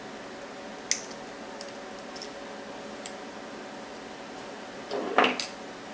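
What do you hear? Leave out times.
Small clicks and taps of the metal and plastic parts of a limb-mounted bow clicker being handled and fitted back together, over a faint steady hum.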